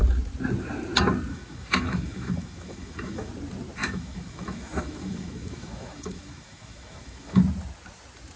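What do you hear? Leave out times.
Pliers and metal brake parts handled at a drum-brake backing plate: scattered small metallic clicks and scrapes as a shoe hold-down spring and cap are pressed and turned onto the stud, with a few dull knocks mixed in.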